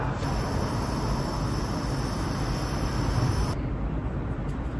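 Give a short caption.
Butane hissing as a refill can is pressed onto the fill valve of a Steinel butane soldering iron.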